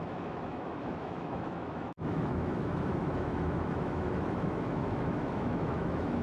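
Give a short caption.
Steady road noise inside a car travelling at highway speed.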